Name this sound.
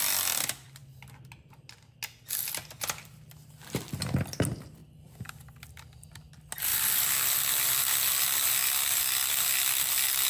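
power ratchet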